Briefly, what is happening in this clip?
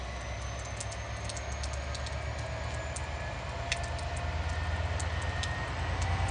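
Diesel locomotive 2044 005 rumbling steadily as it approaches slowly, hauling a freight train of hopper wagons, with a faint whine slowly rising in pitch. Irregular sharp clicks are scattered throughout, and the sound grows a little louder.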